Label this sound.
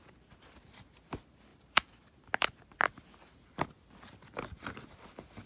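pop-it toy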